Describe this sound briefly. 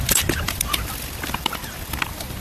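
Irregular clicks and knocks of a hand screwdriver working small cross-head screws out of a power drill's housing, with the tool and casing handled between turns.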